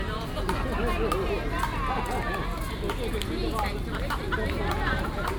石雕公園, Banqiao Dist., New Taipei City - playing badminton
A lot of people playing badminton, in the Park
29 July, ~17:00